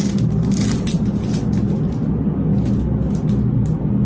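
Plastic wrapping around a pack of nail files crinkling and rustling as it is handled, in short irregular crackles with a lull a little past halfway, over a steady low hum.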